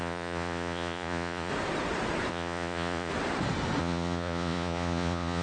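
Steady rushing of falling water from a garden pond's fountain. About two-thirds through it turns duller and lower.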